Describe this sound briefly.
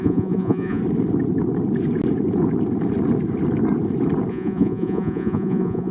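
Steady low rumble of wind on the microphone, with faint splashing of feet wading through shallow water.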